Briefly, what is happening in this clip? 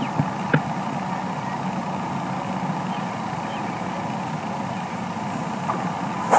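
A golf ball struck by a metal wood.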